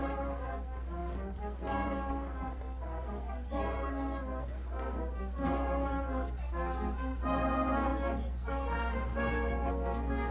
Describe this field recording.
Walking past the band stand ... open lavalier mics clipped to baseball cap ...